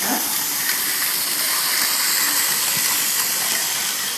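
HO scale model train running on its track: a steady whirring hiss of the small motor and wheels on the rails, with a couple of faint clicks.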